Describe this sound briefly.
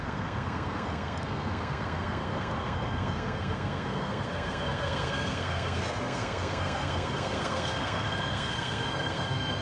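Expo Line light rail train running with a steady rumble of wheels on rail.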